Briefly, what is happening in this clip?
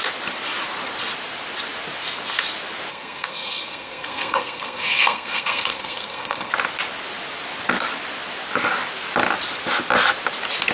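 Square of origami paper being folded and creased by hand.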